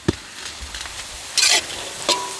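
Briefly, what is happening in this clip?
Cashews and black raisins frying in ghee in a large iron kadai, sizzling while a metal ladle stirs and scrapes through them. The ladle knocks and scrapes against the pan many times, several strokes ringing briefly.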